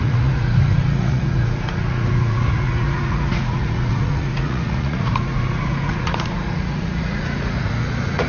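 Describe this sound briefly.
Steady mechanical hum with a faint hiss from an Aster Union Pacific FEF 4-8-4 live-steam model locomotive as it steams up.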